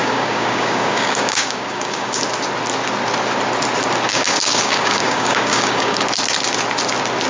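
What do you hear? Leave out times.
Crinkling and tearing of thin plastic wrap being worked off a CD case, with a few sharp clicks of the case being handled.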